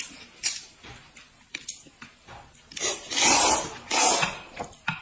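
Noodles being slurped: three loud slurps in the second half, after a few faint clicks and smacks of eating.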